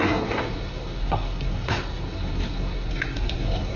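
An egg cracked against a skillet with a sharp tap of the shell about two seconds in, over the steady sizzle of hash browns frying in the pan beside it.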